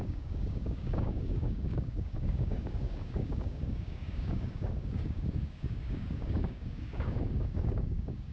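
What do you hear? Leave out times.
Strong gusting wind buffeting the microphone over storm surf breaking on a rocky shore.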